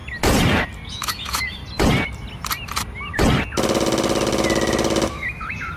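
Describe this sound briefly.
Gunfire sounds: a few single shots.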